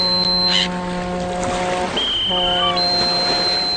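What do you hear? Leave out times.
A ship's horn gives two long blasts.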